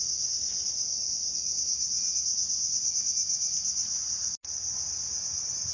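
Chorus of insects in tropical forest, a loud steady high-pitched buzz with a fast, even pulse. It cuts out for an instant about four and a half seconds in.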